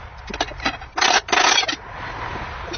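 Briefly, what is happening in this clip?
Scattered sharp clicks and knocks.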